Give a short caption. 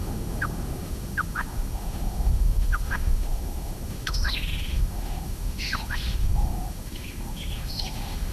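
Wild birds calling.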